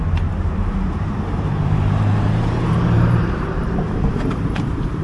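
A motor vehicle's engine hum, swelling around two to three seconds in and dropping away after about three and a half seconds, like a car passing close by.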